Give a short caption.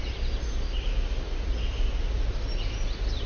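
Outdoor ambience.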